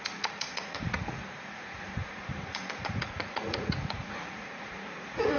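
Puppies play-fighting on a tile floor: two flurries of sharp clicks and scuffling as claws and bodies hit the tiles, then a short cry falling in pitch near the end.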